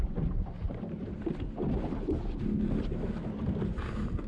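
Crestliner fishing boat running fast across the lake: a steady rumble of wind buffeting the microphone and water rushing along the hull.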